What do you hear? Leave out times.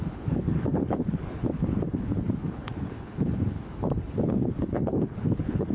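Gusty wind blowing on the microphone, rising and falling unevenly.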